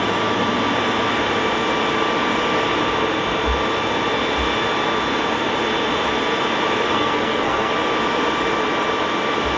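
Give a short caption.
Aircraft turbine engine running steadily: a loud, even rushing noise with a high, constant whine.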